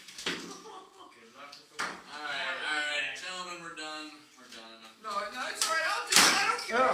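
Men's voices exclaiming around a card table, unclear as words, with a few sharp knocks or slaps, the loudest a little before the end.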